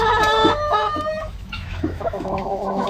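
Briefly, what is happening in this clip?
Flock of hens clucking while feeding.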